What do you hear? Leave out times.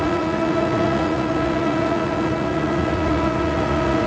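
Brushless outrunner motor and 10x6 propeller of a Volantex Ranger EX 757-3 RC plane, heard from its onboard camera: a steady whine whose pitch shifts slightly a few times as the throttle changes, over loud rushing wind noise from flying in very strong wind.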